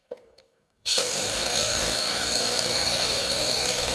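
DEWALT Atomic compact 20V impact driver driving a long screw into a wooden board. After a few light clicks, the driver starts about a second in and hammers steadily under load.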